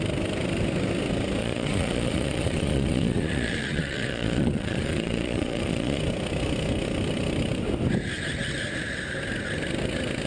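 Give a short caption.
Rental kart's small single-cylinder four-stroke engine running hard, heard from on board the kart. The engine note eases off briefly a few times, as when slowing for corners.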